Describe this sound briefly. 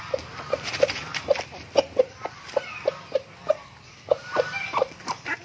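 Chickens clucking.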